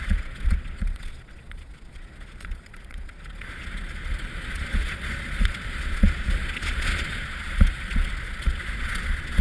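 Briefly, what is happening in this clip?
Rushing hiss of riding fast through deep powder snow, with low thumps and knocks as the mounted camera is jolted.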